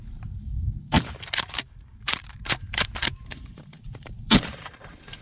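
Shotgun fired twice, about three and a half seconds apart, with a run of lighter sharp clicks and snaps in between.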